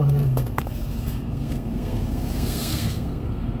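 Steady low rumble of traffic and vehicle engines heard from inside a car's cabin, with a brief hiss about three seconds in.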